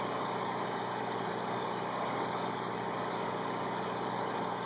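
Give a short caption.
Onan 12.5 kW generator engine running steadily, a constant drone with no change in level.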